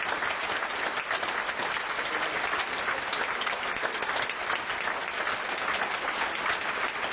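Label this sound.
audience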